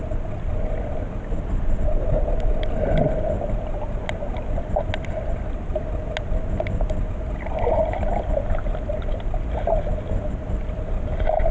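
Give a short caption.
Muffled underwater sound picked up by a submerged camera: a steady hum over a low rumble, with scattered sharp clicks and a few short swishes of movement in the water.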